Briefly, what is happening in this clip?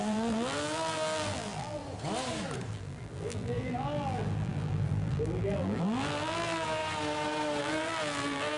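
Tube-frame off-road buggy's engine revving hard under load as it climbs a steep dirt hill, its pitch rising and falling again and again as the throttle is blipped.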